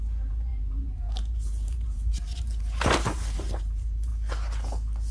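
Paper pages of a picture book being handled and turned: brief papery rustles, the clearest about three seconds in, over a low steady hum.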